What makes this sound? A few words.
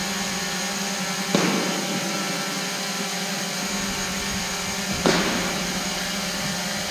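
spear strike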